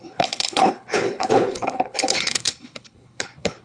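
Thin clear plastic protective film crackling as it is peeled off a small solar panel, with fingers clicking on the panel's plastic case. Near the end come a few separate sharp clicks as the push-button switch on the back of the panel is pressed.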